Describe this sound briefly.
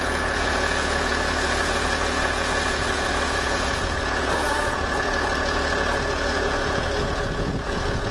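An engine running steadily with a low, even drone, with voices faint underneath.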